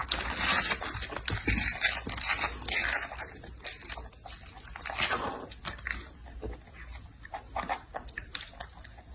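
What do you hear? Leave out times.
Baby macaque biting and chewing strawberries close to the microphone.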